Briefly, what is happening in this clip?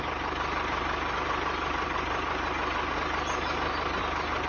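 Tractor engine idling steadily with an even, regular knock.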